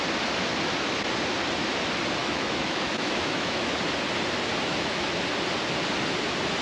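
River rapids: a fast, high river tumbling white over rocks, a steady loud rush of water with no change.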